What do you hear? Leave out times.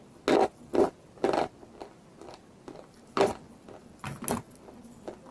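Hard pieces of baked clay pot, coated in dried white khadi chalk paste and clay crumbs, crunching and cracking in a series of sharp snaps.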